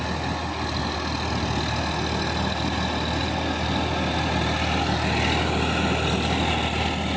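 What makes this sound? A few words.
tractor engine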